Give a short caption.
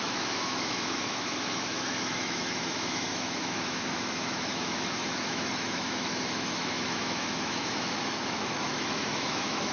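Steady hum and hiss of an electro-hydraulic press brake's hydraulic pump and motor running.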